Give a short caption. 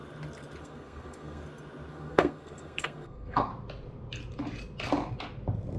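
Liquid pouring through a plastic funnel into a glass wine bottle, a steady trickle.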